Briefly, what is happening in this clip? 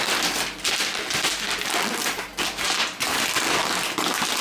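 Gift-wrapping paper crinkling and rustling in quick, irregular bursts as hands turn over a wrapped parcel and pick at the paper.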